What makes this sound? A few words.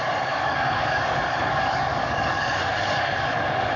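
jet engine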